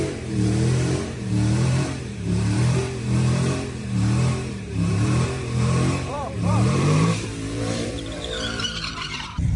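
A 5.3-litre V8 pickup truck revving up and down about once a second during a burnout, its rear tyre spinning in smoke, with a tyre squeal near the end. The sound changes abruptly to a steadier engine note just before the end.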